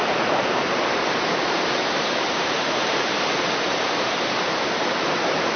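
Steady, loud rush of flowing water.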